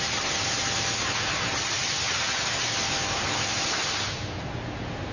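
A loud, steady hiss like static or spraying air, with a faint steady tone beneath it. It drops to a much quieter hiss a little before four and a half seconds in.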